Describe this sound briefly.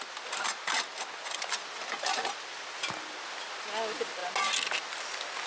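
Metal camp cookware clinking and clanking as the lid of a Firebox pan is lifted off and the pan is handled.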